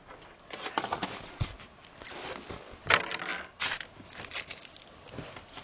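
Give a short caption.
Rustling and clattering of objects being handled and moved about, with several sharp clicks and knocks.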